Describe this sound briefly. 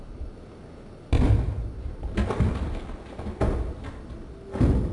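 Heavy blows of a long-handled hammer against a dry-stacked wall of painted ash blocks, knocking it down.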